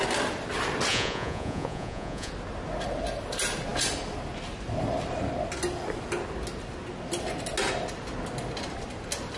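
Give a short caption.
Irregular small metal clicks and taps as a handle, its screws and a hand tool are handled and fitted to a pizza oven's body, with a few quick runs of ticks.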